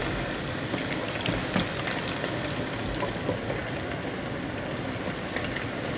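Chicken pieces in a cornflour, rice-flour and egg batter deep-frying in hot oil: a steady bubbling sizzle with many small scattered pops.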